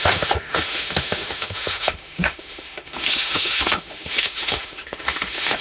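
A cross stitch kit being handled and sorted through: irregular rustling and crinkling with many small taps and clicks.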